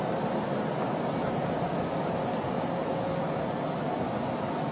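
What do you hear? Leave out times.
ORTHOTEC CSL roll-fed label letterpress running, a loud, steady, even machine noise with a faint constant high whine over it.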